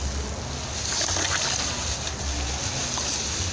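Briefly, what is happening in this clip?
Caustic soda poured from a plastic bag into a container of water.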